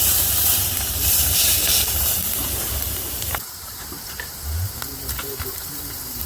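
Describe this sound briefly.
Tri-tip steak sizzling on a stainless wire grill grate over hot campfire coals during the reverse sear.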